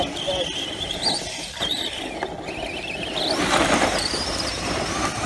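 HPI 4000kv brushless motor of an Arrma Senton 4x4 RC truck driving, with a high-pitched whine that rises and falls with the throttle. The whine climbs higher about three and a half seconds in, together with a broad rush of noise.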